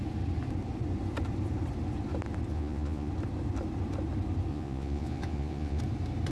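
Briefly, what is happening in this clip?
Volkswagen Jetta engine idling steadily, heard from inside the cabin, with a few light clicks scattered through it.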